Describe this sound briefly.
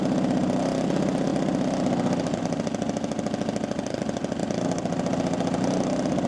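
Kolm EZ 65 four-stroke petrol engine running in a large model Focke-Wulf Fw 190 D, its propeller turning.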